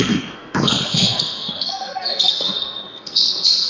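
Basketball dribbled on a hardwood gym floor, with a few quick bounces in the first second or so. Then come high squeaks of sneakers on the floor as players run the court.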